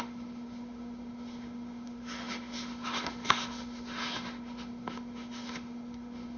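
Paper rustling as spiral planner pages are lifted and leafed through, with a sharp click about three and a half seconds in, over a steady low hum.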